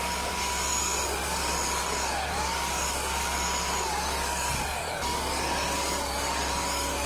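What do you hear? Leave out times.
Small electric paint sprayer's motor whining steadily, its pitch dipping and recovering again and again at an uneven pace.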